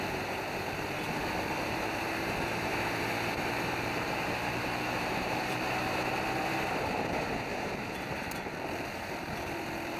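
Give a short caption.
World Formula kart's Briggs & Stratton four-stroke single-cylinder engine under racing load, heard onboard: the revs climb slowly along each straight and fall away into the corners, several times over, with wind noise across the microphone.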